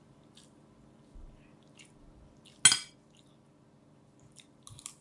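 A metal spoon clinks sharply once against a ceramic plate about three seconds in, with faint small clicks and scrapes of eating around it.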